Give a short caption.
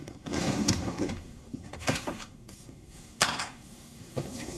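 Objects being handled on a desk in a small room: a few rustles and knocks, like a drawer and papers being moved.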